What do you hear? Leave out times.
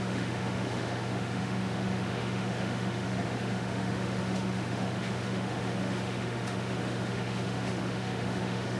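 Steady low electrical hum.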